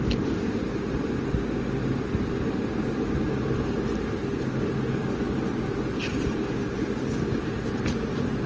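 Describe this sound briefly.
Steady low background hum, with a few faint short rustles of paper banknotes being handled.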